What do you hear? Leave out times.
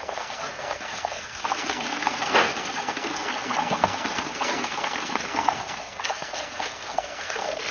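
Water pouring from a pipe into a large metal basin of chili peppers as they are rinsed by hand.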